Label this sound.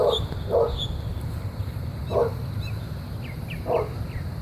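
dog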